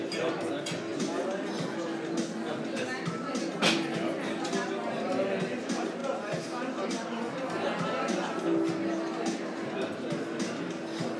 Indoor ambience of a cafe in north of Tehran